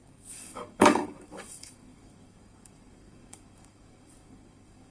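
Hands handling a woven macramé keychain and a pair of scissors: a rustle that rises into one loud knock about a second in, then a few faint clicks as the scissor blades are brought up to a loose thread.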